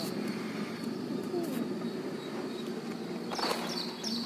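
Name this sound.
bird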